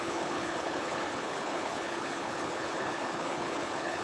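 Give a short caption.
Steady rumble and hiss of a red DB electric multiple-unit train running away over the points of a station track fan.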